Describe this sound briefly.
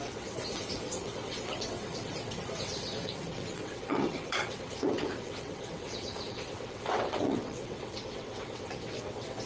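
Kitchen utensils and bowls clinking and knocking on the counter.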